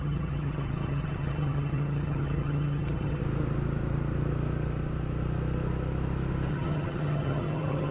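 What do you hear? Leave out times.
TVS Ronin 225cc single-cylinder motorcycle engine running steadily on the road.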